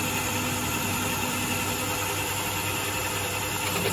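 Myford ML-7 lathe running with its power feed engaged, the tool taking a skimming cut along a spinning metal workpiece: a steady mechanical hum.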